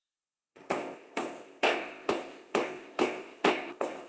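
A steady series of sharp knocks, about two a second, starting about a second in, each with a short fading tail.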